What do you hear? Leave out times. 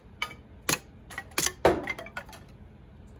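Hatchet splitting kindling on a wooden chopping block.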